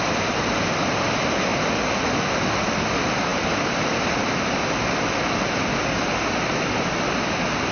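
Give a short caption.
Whitewater rushing through a rocky chute and over ledges in a steady, loud roar of falling water that does not change.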